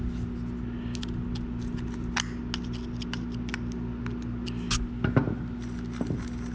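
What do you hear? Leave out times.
Small clicks and taps of metal reel parts being handled and fitted on a vintage Johnson 100A spincast reel.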